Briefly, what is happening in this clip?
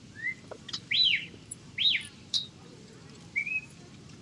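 A sheepdog handler's whistle commands to a working herding dog.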